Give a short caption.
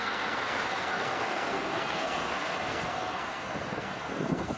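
Amtrak Acela Express trainset passing close by at speed: a loud, steady rush of wheels on rail and air, with some wheel clatter.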